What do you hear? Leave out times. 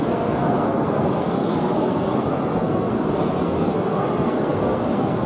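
E5-series Shinkansen train pulling out of a station platform and running away down the track.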